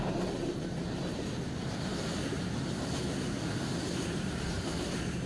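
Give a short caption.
CSX rail train passing close by.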